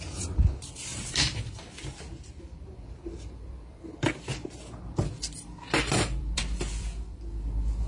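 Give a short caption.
Wooden pattern-drafting rulers being picked up and set down on kraft paper on a table, giving a few sharp knocks spread through.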